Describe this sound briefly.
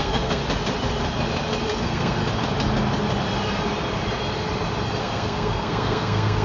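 Empty coal cars of a freight train rolling past at close range: a continuous steady rumble and hum of steel wheels on rail.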